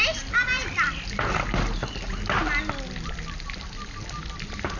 Sunday early afternoon, outside restaurant ambience, kids playing
(Sony PCM D50, DPA4060)